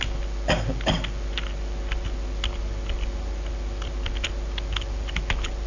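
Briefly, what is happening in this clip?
Typing on a computer keyboard: irregular single keystrokes with short pauses between them, over a steady low hum.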